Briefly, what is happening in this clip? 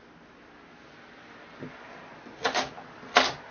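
Kitchen knife chopping ginger and carrots on a wooden cutting board.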